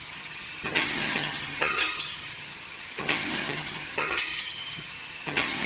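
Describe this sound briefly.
Hex key stamping and bending machine working.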